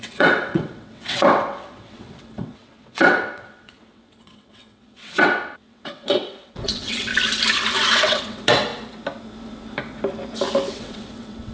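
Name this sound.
knife chopping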